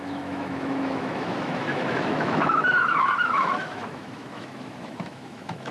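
A car drives up with its engine getting louder, then its tyres squeal for about a second as it turns and brakes to a stop, about two and a half seconds in; afterwards the engine runs lower.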